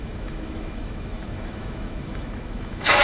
臺中火車站, Taichung City - In the station platform
In the station platform, Traffic sound, Construction sound
East District, Taichung City, Taiwan